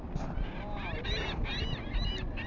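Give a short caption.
A mixed colony of waterbirds calling as it is spooked off its island: a rapid, overlapping chorus of short, arching honking calls over a low rumble of wind and water.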